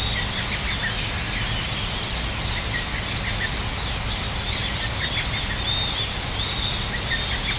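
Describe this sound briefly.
Dawn countryside ambience: birds calling.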